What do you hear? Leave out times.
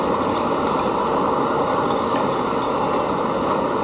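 Steady rushing outdoor background noise with no distinct events standing out.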